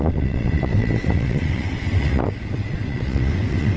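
BNSF double-stack container train rolling past close by: a loud, steady low rumble of the cars on the rails, with a thin steady high squeal over it.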